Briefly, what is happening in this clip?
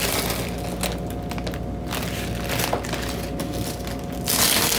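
Clear plastic rhinestone transfer tape being handled: crinkling and rustling of the sheet.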